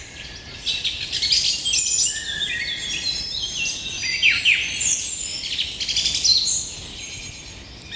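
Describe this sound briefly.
A chorus of many small birds chirping and singing, with quick overlapping calls and short down-slurred whistles.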